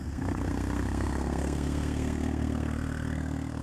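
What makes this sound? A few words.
vehicle engine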